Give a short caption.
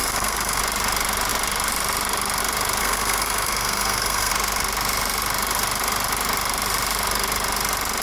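Steady drone of car engine and road noise heard inside the car's cabin, with a constant hum and hiss that does not change.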